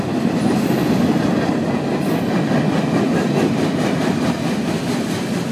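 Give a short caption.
Freight train's tank cars and coil cars rolling past, steel wheels clattering over the rails with brief high squeals.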